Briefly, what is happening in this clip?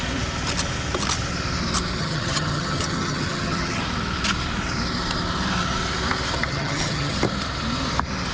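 An engine running steadily close by, with a continuous low drone and a few scattered sharp clicks and knocks over it.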